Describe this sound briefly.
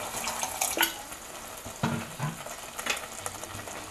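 A little water being poured into thick curry gravy in an enamel pot, with a faint hiss and a few light clicks and knocks.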